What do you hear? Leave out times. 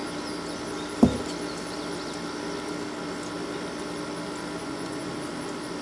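A steady hum.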